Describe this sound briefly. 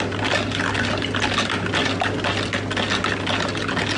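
A spoon stirring sauce in a plastic measuring jug, making quick, irregular light clicks and scrapes against the plastic as sugar is dissolved, over a steady low hum.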